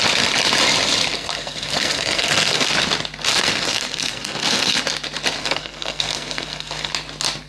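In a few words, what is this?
chip bag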